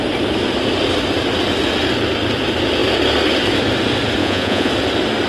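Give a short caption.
Steady noise of slow, dense motorcycle and car traffic heard from a motorcycle in the jam: many small engines running together with road noise.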